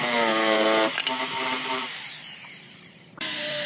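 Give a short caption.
Electric jigsaw running as it cuts a curve through pine boards, its motor whine shifting in pitch with the load.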